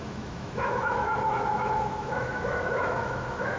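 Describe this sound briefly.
Dogs barking: a string of about six drawn-out barks in two runs.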